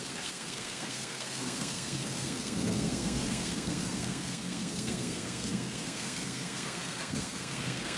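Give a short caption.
Steady rain falling through a thunderstorm.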